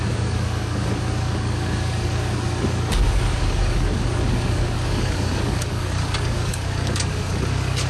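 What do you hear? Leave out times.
Vehicle engine running steadily while driving.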